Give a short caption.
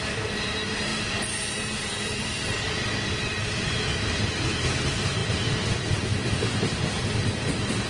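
Freight train of covered hopper cars rolling past on steel rails: a steady wheel-on-rail rumble with clickety-clack over the rail joints and a thin, steady wheel squeal.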